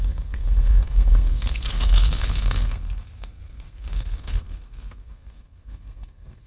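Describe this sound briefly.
Hot oil sizzling and crackling around a battered cookie deep-frying in a pot.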